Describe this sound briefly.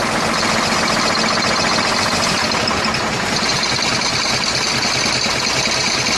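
Renault AE 385 truck's diesel engine idling steadily, freshly started.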